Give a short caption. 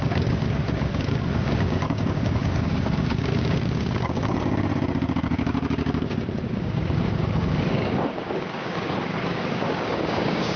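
Motorcycle engines running close by, revving up with a rising pitch and pulling away across the crossing, with car engines passing too.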